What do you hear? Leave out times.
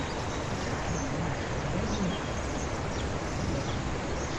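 Steady rushing of a river, with faint scattered bird chirps.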